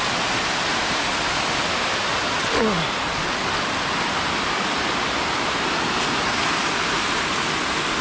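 Waterfall rushing steadily. About three seconds in, a short voice sound falls in pitch over it.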